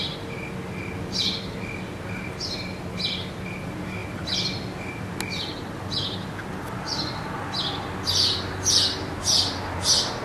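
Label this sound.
sparrow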